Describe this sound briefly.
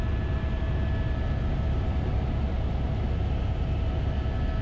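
Helicopter cabin noise in flight.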